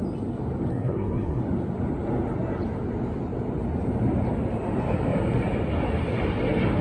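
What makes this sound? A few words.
jet aircraft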